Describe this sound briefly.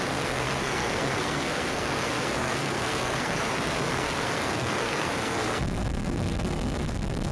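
Wind rushing over the microphone of an RC model airplane's onboard camera, loud and overloaded, as the plane glides in low with its motor throttled back.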